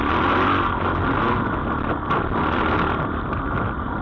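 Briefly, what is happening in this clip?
Off-road motorcycle engines on a rough dirt trail, heard from on board. The engine note rises and falls as the throttle is worked, with occasional knocks.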